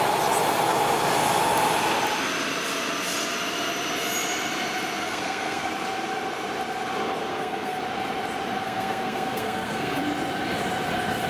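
Warsaw Metro train running alongside the platform, loud for the first two seconds, then settling into a steady whine as it pulls away into the tunnel.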